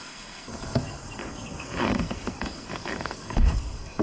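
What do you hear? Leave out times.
Irregular knocks and thumps of rods and gear being handled and footsteps on a bass boat's deck.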